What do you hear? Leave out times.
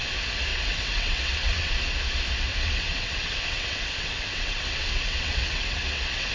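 Steady rushing roar of river water pouring over the spillway of the Boise River Diversion Dam at high flow, with a low rumble that comes and goes underneath.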